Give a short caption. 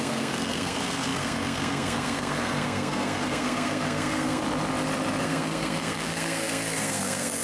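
Racing karts' small engines running hard on a dirt oval, their pitch rising and falling over and over as they go round the turns and down the straights.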